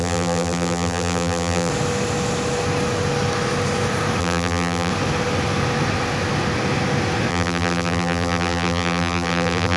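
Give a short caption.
A steady mechanical hum with a constant hiss beneath it, unchanging throughout.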